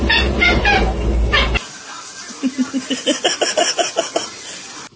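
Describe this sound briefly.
Cat vocalising.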